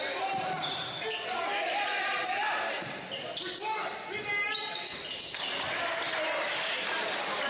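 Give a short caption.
Indoor basketball game: the ball bouncing on the court amid players' and onlookers' voices, all echoing in a large gym.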